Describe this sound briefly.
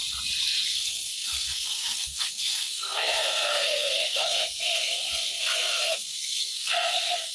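Garden hose spray nozzle jetting water onto plastic toy vehicles: a steady hiss of spray, its tone turning fuller at times as the jet hits the toys' bodies and the wet floor.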